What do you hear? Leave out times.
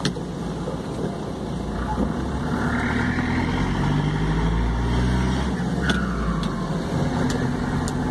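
Road vehicle's engine and road noise heard from inside the cab while driving.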